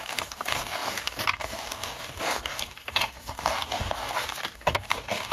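Raw pig feet being hand-mixed with seasonings and chopped vegetables in a plastic bowl by a gloved hand: irregular wet squishing and slapping, with sharper knocks of the feet against the bowl, the sharpest near the end.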